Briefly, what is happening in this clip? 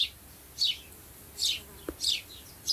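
Sparrow chirping.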